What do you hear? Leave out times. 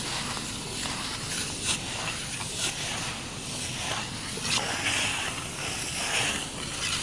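Steel float scraping across a fresh cement plaster finishing coat in a steady run of short strokes, smoothing the surface.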